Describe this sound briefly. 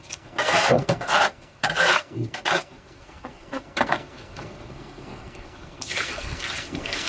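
Water pouring and trickling steadily.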